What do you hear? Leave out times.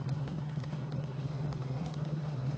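Welding machine running with a steady low hum, under the hiss and crackle of arc welding.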